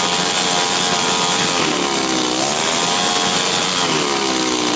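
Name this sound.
model aircraft engine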